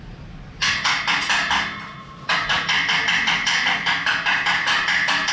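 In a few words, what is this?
hammer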